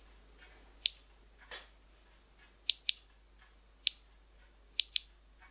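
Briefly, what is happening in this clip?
DP-66M Geiger counter clicking at random as it counts background radiation: about a dozen sharp single clicks with uneven gaps, some coming in quick pairs, over a steady low hum.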